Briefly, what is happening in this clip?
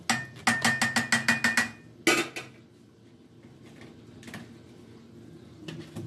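Metal ladle working in a large aluminium cooking pot of rice, with scattered light knocks.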